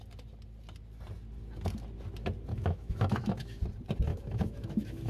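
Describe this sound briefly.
Irregular close-up taps, knocks and rubbing of a hand working among plastic trim and wiring behind a Mercedes W221 S550 headlight, over a low steady hum.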